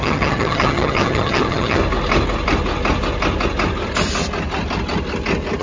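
Turbocharged engine of a custom hot-rod Ford tractor idling, with a steady, even pulse.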